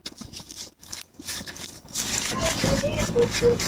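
Thin plastic nursery pot crackling and clicking as gloved hands squeeze and handle it to loosen the plant for removal. The handling grows louder and denser about halfway through.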